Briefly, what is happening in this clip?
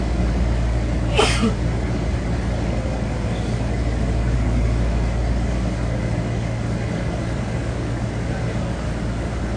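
Steady low engine and road rumble inside a moving bus.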